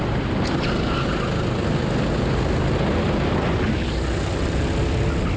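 Racing kart's engine running steadily on track, heard onboard.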